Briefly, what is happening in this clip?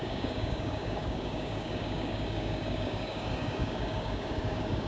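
A steady machine drone, with a low rumble and a constant hum, like an engine running without change; a couple of faint knocks stand out briefly.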